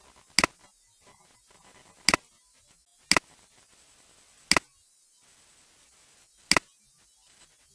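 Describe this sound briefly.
Computer mouse clicking.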